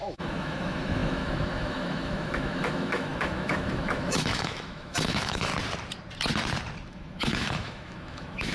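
Shotgun shots, about six sharp blasts in quick succession over some four seconds, starting about halfway through. A steady low hum runs underneath before them.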